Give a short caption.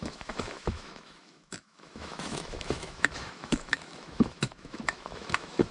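A hiker's footsteps on a trail: irregular crunches and scuffs.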